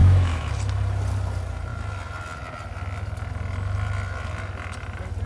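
Car engine running with a steady low rumble. It surges sharply loud at the very start and settles after about half a second.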